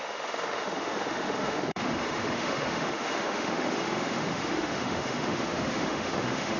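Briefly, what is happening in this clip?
CH-53E Super Stallion heavy-lift helicopters running on the flight line: a loud, steady rush of rotor and turbine noise.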